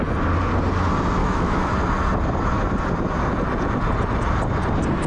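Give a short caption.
Steady rush of wind buffeting an action camera's microphone while riding a Talaria Sting electric dirt bike, with heavy low rumble and no engine note.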